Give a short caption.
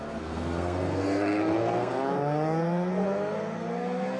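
A high-performance car accelerating hard through the gears, loud. The engine's pitch climbs steadily and drops sharply at each quick upshift.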